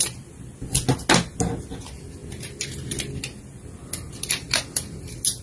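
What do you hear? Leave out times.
Paper-craft handling: light irregular clicks, ticks and paper rustles as foam adhesive dimensionals are peeled from their backing sheet and pressed onto a cardstock tag, with a few sharper taps on the cutting mat.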